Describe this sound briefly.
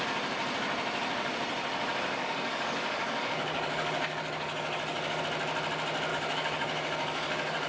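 Westrail's steam locomotive No. 90 standing at the platform, giving off a loud, steady hiss of steam with fast, even mechanical beating.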